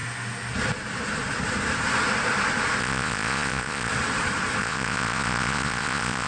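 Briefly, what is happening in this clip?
Beriev Be-200 amphibious jet's turbofan engines running, with a loud rush of water along the hull as it skims the sea scooping up water. The sound changes abruptly several times.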